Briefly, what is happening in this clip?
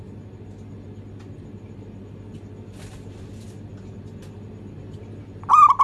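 Zebra dove (perkutut) cooing.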